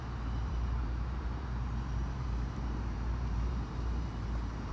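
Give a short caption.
Skydio R1 drone in flight, its rotors making a steady whine over a low rumble.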